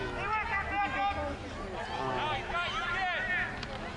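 Several faint voices shouting and calling out over one another across an open playing field, with a few high-pitched yells about halfway through as a youth football play gets going.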